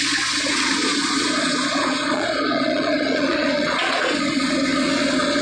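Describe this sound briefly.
Sany SY55C mini excavator's diesel engine running steadily under a rushing, watery noise as it works in waterlogged mud.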